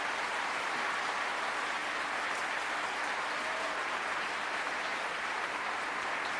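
Audience applauding steadily, a dense even clapping that holds at the same level throughout.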